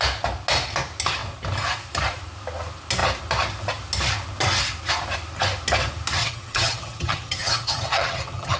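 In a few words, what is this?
stirring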